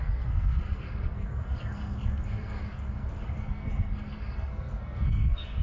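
Wind buffeting the microphone with an uneven low rumble, with faint bird chirps above it.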